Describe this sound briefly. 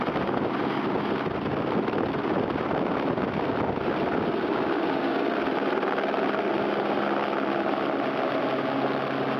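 Eurocopter AS350 B2 helicopter's single turboshaft engine and main rotor running, a steady turbine whine over rotor noise.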